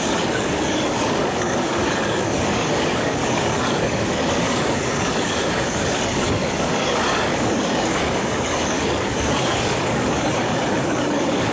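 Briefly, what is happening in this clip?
Freight train of silo tank wagons passing close by, a steady rumble and clatter of wheels on the rails.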